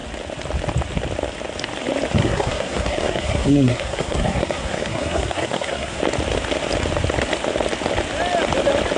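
Light rain pattering steadily on wet ground and leaves, a dense run of small ticks, with a brief low voice sound about three and a half seconds in.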